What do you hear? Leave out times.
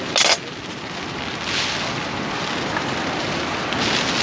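Hot water being poured from a metal camping pot into a pour-over coffee filter.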